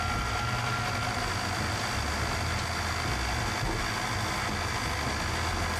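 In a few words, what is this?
stand mixer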